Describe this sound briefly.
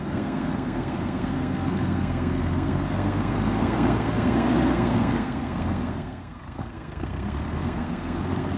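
JCB 3CX backhoe loader's diesel engine running hard as the front loader works, its pitch rising and falling with the load, with three short lulls.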